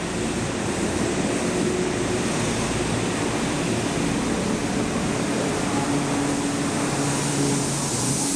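JR West 221 series electric multiple unit pulling out of the station and gathering speed past the platform: steady running noise from its motors and wheels, with a few held low tones. A hiss rises near the end.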